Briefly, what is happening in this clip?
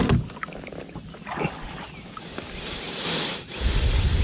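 A kayak being paddled through lily pads: a paddle dipping and pulling through the water.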